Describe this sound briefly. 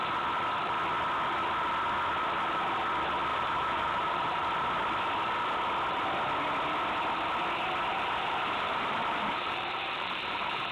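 Motorcycle engine pulling along at road speed under a heavy rush of wind noise on the microphone.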